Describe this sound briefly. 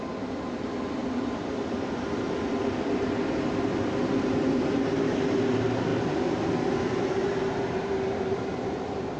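ÖBB class 1144 electric locomotive hauling a freight train of empty double-deck car-carrier wagons past at speed.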